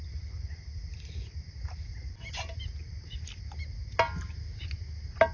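Crickets chirring steadily in the background, with scattered light clicks and two louder ringing metallic clinks about four and five and a half seconds in, from a spoon knocking on a metal dish during a meal.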